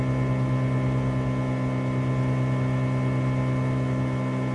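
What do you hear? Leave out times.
Steady electrical mains hum with many overtones.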